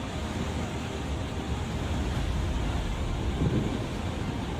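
Floodwater in a swollen river rushing and churning: a steady, dense rush of water noise, with a brief low surge about three-quarters of the way through.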